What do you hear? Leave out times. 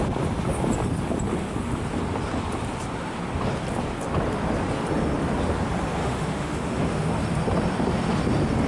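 A loaded CSX freight train rolling past close by: a steady, loud rumble of railcars and wheels on the rails.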